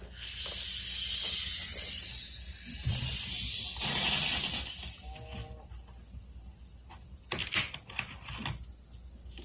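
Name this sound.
pouring liquid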